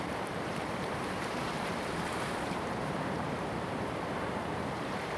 Bajia, Shimen Dist., New Taipei City - at the seaside
at the seaside, Sound of the waves
Zoom H2n MS+XY